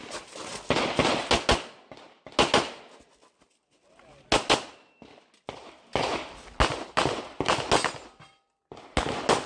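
Glock 34 9mm pistol fired in rapid strings of shots, many in quick pairs, each a sharp crack with a short echo trail. The strings are broken by short pauses, about two and a half seconds in and again near the end.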